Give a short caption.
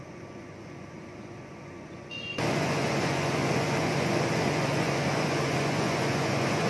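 Steady hum of a running rice mill's machinery, muffled through the corrugated-metal shed wall.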